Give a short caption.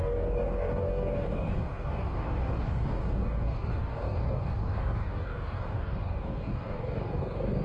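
Yamaha XMAX scooter's single-cylinder engine running on the move, its pitch rising slowly as it pulls through three stretches of acceleration.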